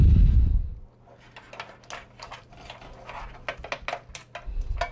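Plastic cable clip and a computer power supply's wiring harness handled and worked apart by hand: a dull thump at the start, then quick irregular clicking and rattling of plastic and wires.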